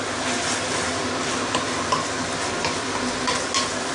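Yellow noodles sizzling in a stainless steel pan on high heat as a wooden spatula stirs and tosses them, with several light knocks of the spatula against the pan.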